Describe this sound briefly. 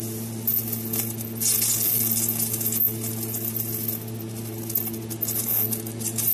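Homemade plasma lighter driven by CCFL inverter transformers.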